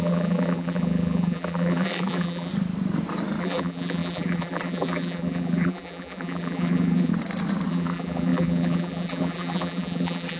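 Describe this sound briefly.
Domestic cat purring steadily.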